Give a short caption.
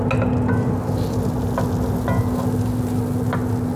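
Diced tasso ham sizzling in melted butter in a cast iron skillet as it is stirred with a wooden spoon, with a scattering of sharp clicks and a steady low hum underneath.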